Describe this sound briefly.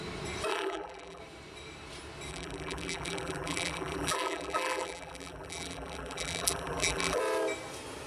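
An approaching CSX diesel freight train sounding its multi-chime horn in four separate blasts for a grade crossing.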